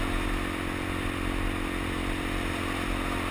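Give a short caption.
Suzuki DR-Z dual-sport motorcycle's single-cylinder four-stroke engine running at a steady cruise, with a steady rush of wind and tyre noise over gravel.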